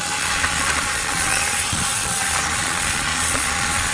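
Small 6–12 V DC motors of a homemade model bucket wheel excavator running steadily as the wheel scrapes sand, with a faint thin whine over low, uneven rumbling noise.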